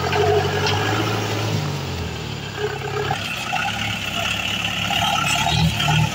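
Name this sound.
jeep engine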